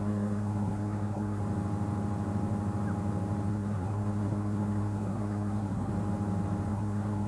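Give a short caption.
Safari vehicle's engine idling steadily, a constant low hum that does not change.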